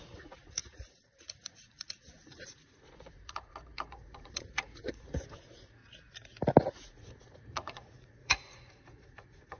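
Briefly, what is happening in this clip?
Scattered metallic clinks and knocks of hand tools and engine parts being handled.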